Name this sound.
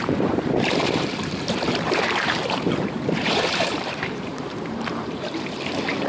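sea waves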